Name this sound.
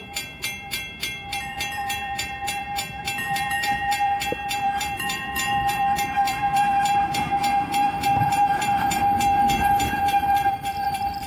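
train wheels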